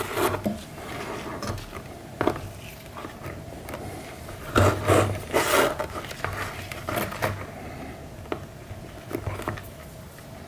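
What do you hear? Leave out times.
Thread being drawn through punched stitching holes in leather while hand saddle-stitching with two needles.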